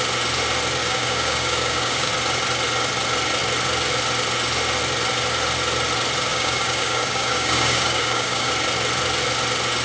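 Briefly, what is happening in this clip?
A steady, unchanging hum made of several held tones, with no rhythm and no change in level.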